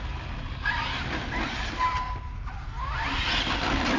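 Arrma Felony 6S electric RC car driving on pavement: brushless motor whine and tyre noise, rising as it speeds up about three seconds in.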